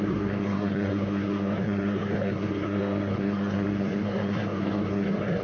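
Steady mechanical hum with a low drone that does not change.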